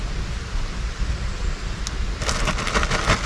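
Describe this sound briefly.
Steady rain hiss, with a resealable plastic bag crinkling in the hands in bursts.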